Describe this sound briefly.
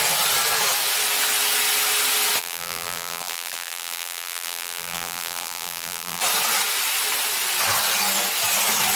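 Electric jigsaw mounted in a homemade saw table, running steadily as its blade cuts 10 mm plywood blanks.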